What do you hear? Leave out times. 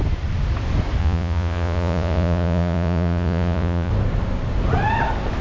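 Storm wind buffeting a vehicle-mounted camera's microphone: a loud, steady low rumble that swells and eases in gusts.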